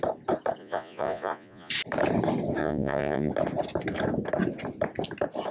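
Irregular run of sharp knocks and clicks, several a second, from cable and fittings being handled at the mast. A rough scraping noise joins in about one and a half seconds in.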